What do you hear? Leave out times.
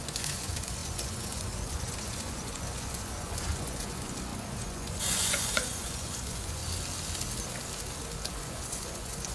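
Sauced pork ribs sizzling on a hot grill grate: a steady crackling hiss with scattered sharp pops.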